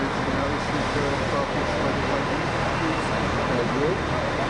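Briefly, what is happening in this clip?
A vehicle engine idling steadily, with a low pulsing rumble, under the chatter of a crowd.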